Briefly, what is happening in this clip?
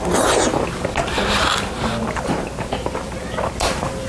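A person chewing food close to a clip-on microphone.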